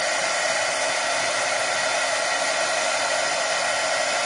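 Electric heat gun running with a steady rush of blown air, preheating a BGA chip on a circuit board for a solder reflow.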